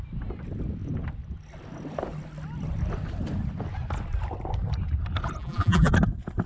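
Wind rumbling on the paddleboard-mounted action camera's microphone and water sloshing around the board, with scattered small clicks and a loud burst of sharp knocks and splashing about five and a half seconds in.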